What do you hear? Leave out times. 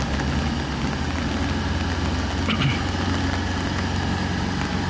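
Diesel engine of a Hino Dutro light truck running at low revs as it creeps along. A steady low hum that grows slightly louder.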